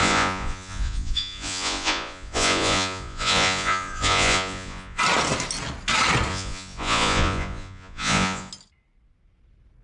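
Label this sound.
construction work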